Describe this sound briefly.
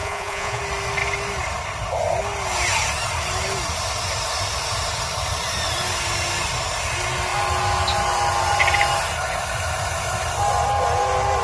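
Huina 580 RC excavator's electric motors whining in on-and-off spells as the boom and bucket work, the pitch sagging and shifting under load, with scraping from the bucket in loose soil.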